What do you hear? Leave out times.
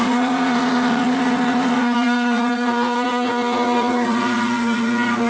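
Oscillating multi-tool running at speed, its blade cutting through the car boot's carpet lining, a loud steady buzz. The pitch holds even.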